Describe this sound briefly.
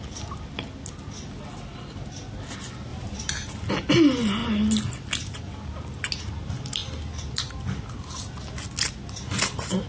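Close-up eating noises of spicy fried instant noodles: wet chewing, lip smacks and noodle slurps, scattered and irregular.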